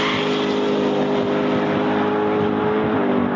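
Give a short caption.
Twin-turbo LSX V8 of a drag-race Chevy Silverado running loud and steady.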